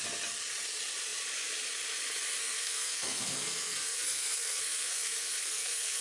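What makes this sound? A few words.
frying meat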